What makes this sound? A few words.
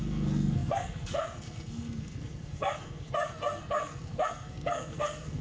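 dog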